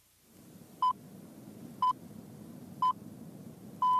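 Radio time-signal pips, the BBC-style pips that lead into a news bulletin: three short high beeps, one a second, over a low steady rumble that fades in.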